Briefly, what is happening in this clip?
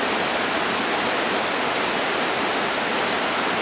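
Creek water rushing steadily, an even unbroken wash of noise.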